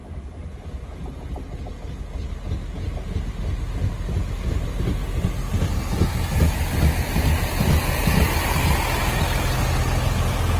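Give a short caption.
GWR Class 165 diesel multiple unit arriving and slowing at the platform.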